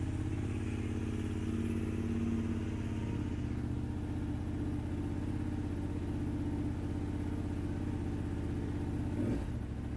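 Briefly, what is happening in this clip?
Honda VTR250's 90-degree V-twin idling steadily through a Moriwaki aftermarket muffler.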